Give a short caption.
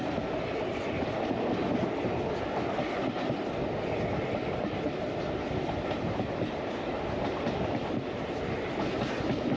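Train running along the rails: a steady rolling rumble of wheels on track.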